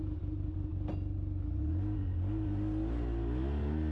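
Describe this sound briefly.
Snowmobile engine running under way across snow, heard from the rider's seat.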